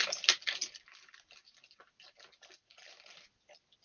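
Rustling and short crackly clicks of a bag being rummaged through for small craft-kit pieces, busiest in about the first second and then faint.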